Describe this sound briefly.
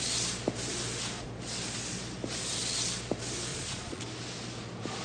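Footsteps of people walking on pavement.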